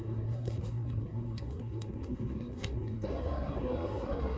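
A moving train's running rumble inside the passenger car, a steady low hum with a few light clicks. About three seconds in, the rumble drops to a lower, fuller hum.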